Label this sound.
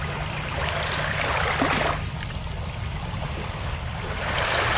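lake waves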